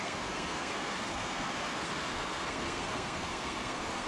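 Steady rush of ocean surf washing against the rocks at the foot of the cliffs, mixed with wind.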